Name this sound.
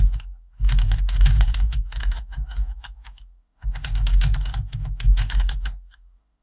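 keyboard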